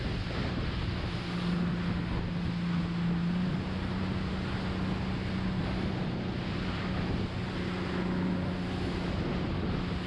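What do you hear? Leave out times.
Motorboat under way: the engine running as a steady drone.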